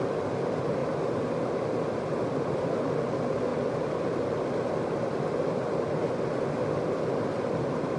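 Whitewater river rapids rushing steadily, the water churning loudly through a standing wave.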